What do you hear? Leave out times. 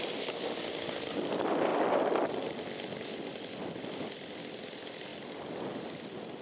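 Engine and propeller of a radio-controlled model NDN Firecracker running at low throttle as the model comes in, lands and rolls out on grass.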